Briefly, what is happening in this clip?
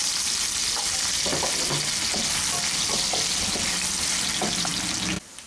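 Diced potatoes sizzling as they fry in hot refined oil in a non-stick kadai, stirred with a wooden spatula that scrapes and taps now and then.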